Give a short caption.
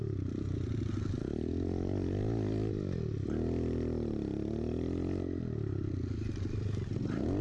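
Kawasaki KLX pit bike's single-cylinder four-stroke engine, heard from the rider's own bike, revving up and easing off again and again as the throttle is worked through the turns of a dirt track.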